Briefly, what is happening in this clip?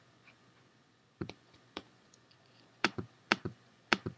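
Short, sharp clicks of a computer's pointing device, about six of them at uneven intervals, a few in quick pairs, as an image is opened and zoomed in on.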